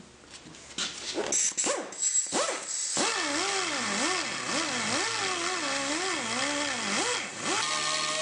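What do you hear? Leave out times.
Pneumatic straight die grinder with a burr cutting into a broken lathe handle, grinding out the break to prepare it for brazing. After a few sharp clicks.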